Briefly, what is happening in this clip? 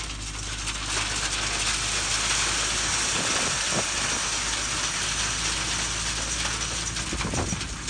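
Crushed concrete gravel pouring from a Kawasaki wheel loader's bucket into a pickup bed, a long steady rush of falling stone with a couple of heavier thuds, over the loader's diesel engine running.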